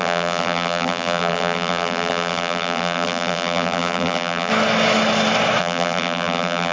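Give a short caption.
Claas Jaguar 970 self-propelled forage harvester working under load, chopping standing wheat for silage, with a tractor running alongside. The sound is a steady machinery drone with a few steady whining tones over it.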